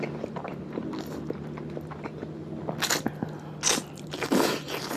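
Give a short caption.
A man eating close to a lapel microphone, with wet chewing and lip smacks throughout.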